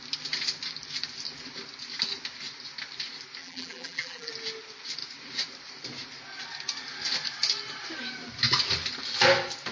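A pot of sinigang boiling on the stove while a metal ladle stirs it in a large aluminium pot: scattered small pops and clicks, with a sharp clink of the ladle against the pot about nine seconds in. Children's voices rise in the background in the last few seconds.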